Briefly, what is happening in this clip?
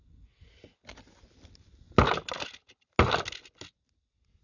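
Mallet blows on a Lee Classic Loader's steel sizing die, driving a fired .45-70 brass case into it to resize it.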